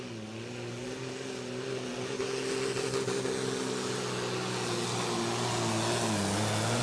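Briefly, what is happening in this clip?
Super Sport class pulling tractor's diesel engine running hard under full load during a pull.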